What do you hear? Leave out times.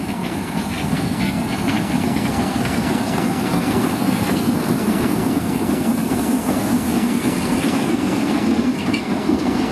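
Narrow-gauge steam locomotive Britomart, a Hunslet quarry saddle tank, running past with its train of wagons, growing louder as it nears, with clicks from the wheels on the track.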